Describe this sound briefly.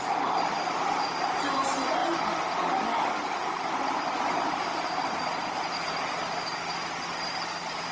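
Hong Kong MTR M-Train electric multiple unit running, heard from inside the passenger car: a steady rumble of wheels and running noise.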